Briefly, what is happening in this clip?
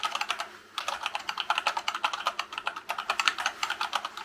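Fast, continuous typing on a hand-wired split Dactyl Manuform keyboard with silicone-lubed Gateron Brown tactile switches in a 3D-printed wood-filament case: a dense stream of key clacks, broken by a few brief pauses.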